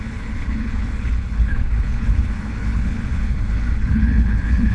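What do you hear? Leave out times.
Motorcycle engine and road and wind rumble heard from the bike itself.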